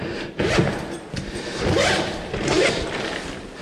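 Zipper of an insulated food-delivery backpack pulled in a few quick swishing strokes.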